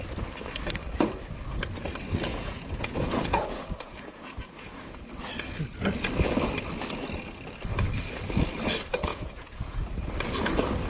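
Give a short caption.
Hardtail mountain bike ridden along a rough dirt trail: a rumble of tyres and wind that swells and fades, with frequent rattles and knocks from the chain and frame over bumps.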